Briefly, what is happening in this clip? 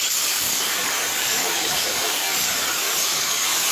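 Angle grinder cutting into the rusted sheet-steel deck of a mini lawn tractor mower.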